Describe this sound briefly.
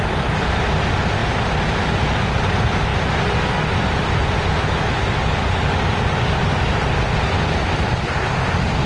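Freight train of tank cars rolling steadily past at close range, a continuous rumble of steel wheels on the rails.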